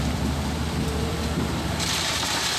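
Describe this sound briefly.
LiuGong crawler excavator's diesel engine running steadily.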